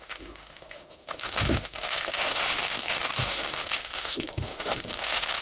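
Clear plastic bag crinkling as it is handled with a knife wrapped inside it. The sound starts quietly, with the crinkling building up about a second in, and there is a soft bump shortly after.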